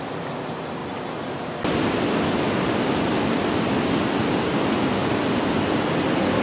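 Steady rush of water pouring over a low river dam, coming in suddenly about one and a half seconds in. Before that there is only a quieter, even background hiss.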